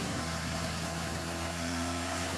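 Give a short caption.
Tuned 5.9-litre Cummins inline-six turbo diesel in a 2006 Dodge Ram running on a chassis dyno. Its note steps up and down in pitch several times.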